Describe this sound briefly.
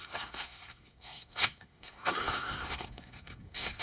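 A sharp sheepsfoot pocket-knife blade slicing through printer paper, about five separate strokes, each a short crisp hiss, with quiet gaps between them.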